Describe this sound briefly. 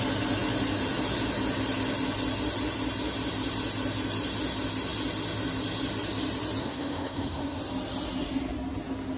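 Grizzly belt sander running, its abrasive belt grinding against a pair of clamped knife-handle scales being sanded as one piece.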